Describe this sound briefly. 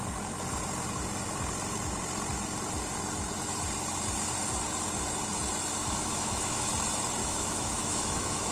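Sonalika DI 50 RX tractor's three-cylinder diesel engine running steadily as the tractor works through a muddy, waterlogged paddy field, its even low throb fading a little as it moves away.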